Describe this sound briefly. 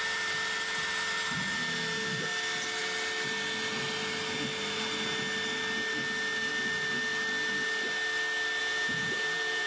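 CNC router milling.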